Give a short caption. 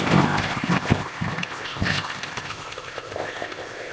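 Small creek trickling and splashing over rocks.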